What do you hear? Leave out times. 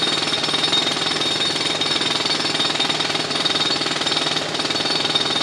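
An engine runs steadily.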